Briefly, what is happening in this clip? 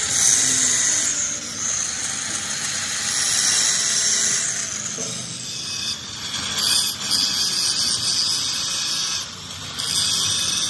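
A high-speed grinder working on the metal of a clutch-finger flywheel.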